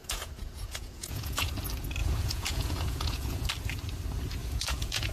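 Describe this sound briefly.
A teepee-stacked wood fire burning: a low steady rush of flame with scattered sharp pops and crackles.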